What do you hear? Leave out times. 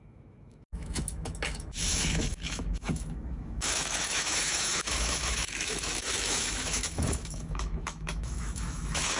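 Paper being handled in an unboxing: a paper shopping bag, box and tissue paper crinkling and rustling, with many sharp crackles and scrapes.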